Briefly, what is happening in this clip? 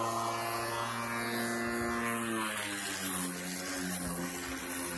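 Cordless battery-powered electric lawn mower running: a steady motor-and-blade hum with a whine.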